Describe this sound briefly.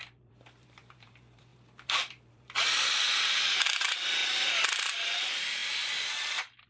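Cordless power drill with a countersink bit boring pilot holes into a wooden blocking piece: a few short trigger pulls.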